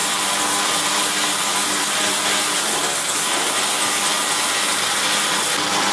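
Automatic milking robot's rotating teat-cleaning brushes scrubbing a cow's teats, over the machine's steady whirring hum, with a few held tones and no breaks.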